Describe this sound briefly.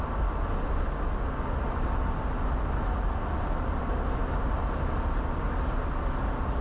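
Steady road and engine noise heard inside a car's cabin while cruising on a freeway, a loud, even rumble with no change through the stretch.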